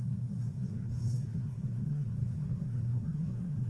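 Steady low hum of room or recording equipment noise, with a faint brief hiss about a second in.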